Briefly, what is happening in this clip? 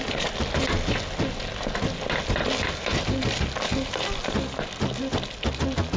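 Wooden spatula stirring and mashing soft pumpkin cubes in a stainless steel pot of simmering sugar syrup, with many small irregular pops and clicks from the bubbling mixture and the spatula.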